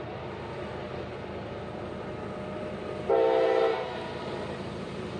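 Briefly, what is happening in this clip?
Diesel freight locomotive's air horn sounding three blasts as the train approaches.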